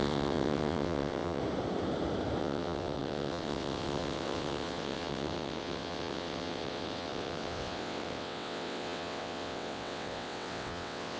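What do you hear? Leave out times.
Sea surf washing in steadily.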